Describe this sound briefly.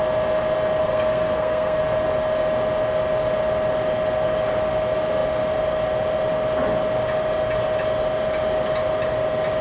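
GE Monitor Top refrigerator's hermetic compressor running steadily with a constant humming tone, working under a fresh refrigerant charge as the evaporator gets cold.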